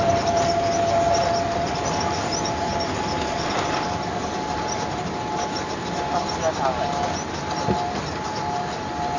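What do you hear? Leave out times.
Jet airliner cabin noise on the landing rollout.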